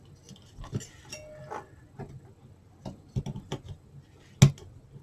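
Scattered small clicks and taps of an HP 48SX calculator's parts being handled and pressed together by hand during reassembly, the sharpest click about four and a half seconds in.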